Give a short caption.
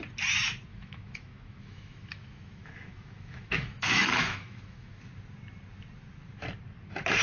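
Irregular clicks, knocks and scraping from hands handling and fitting the plastic housing of an LED par light.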